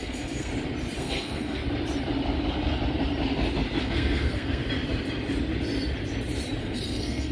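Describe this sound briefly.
Double-stack intermodal container train rolling past.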